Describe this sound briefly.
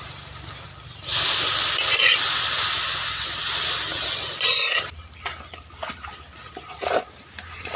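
Catfish sizzling on a wire grill rack over charcoal, with a few louder scrapes and clinks of metal tongs against the rack.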